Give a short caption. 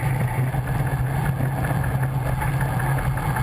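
Steady rushing wind noise on a bike-mounted camera's microphone during a fast road-bike descent, with a low, unbroken rumble from the road.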